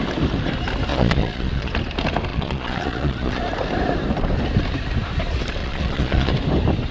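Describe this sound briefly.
Wind rushing over a chest-mounted camera's microphone as a Norco Sight full-suspension mountain bike rolls fast down a packed dirt trail, with tyre rumble and repeated knocks and rattles as the bike runs over bumps.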